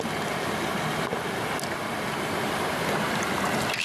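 Steady rush of running water, with a few small clicks and a cluster of wet clicks near the end as pearls are picked out of an opened freshwater mussel.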